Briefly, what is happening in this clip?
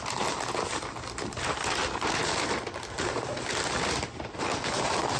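Butcher paper being folded and crinkled by hand around a smoked pork butt in crumpled aluminium foil: continuous rustling and crackling of paper and foil.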